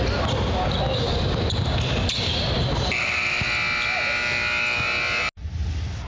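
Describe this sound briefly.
Basketballs bouncing on a hardwood gym floor, with voices echoing around a large hall.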